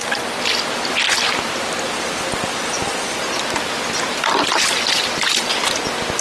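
A few short water splashes and light knocks around a fishing kayak over a faint steady hiss: a small splash about one and a half seconds in, then a louder cluster of splashes about four and a half and five and a half seconds in.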